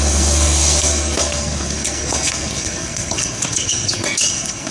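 Tennis rally on a hard court: sharp knocks of racket strikes on the ball and taps of shoes on the court. A low rumble under it fades out about two and a half seconds in.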